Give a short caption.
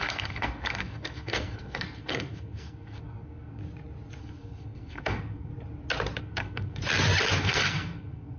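Plastic chainsaw top cover clicking and knocking as it is fitted by hand.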